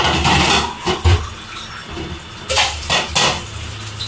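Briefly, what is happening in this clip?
Kitchenware clattering in a few short bursts.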